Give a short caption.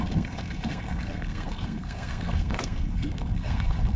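Wind rumbling on the microphone by the shore.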